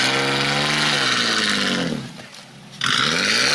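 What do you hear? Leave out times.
Off-road SUV engines revving hard in repeated bursts.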